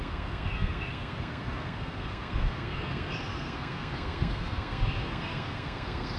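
Wind buffeting the microphone as a steady low rumble, gusting louder briefly twice. Over it a small bird gives short down-slurred chirps in pairs, repeated every couple of seconds.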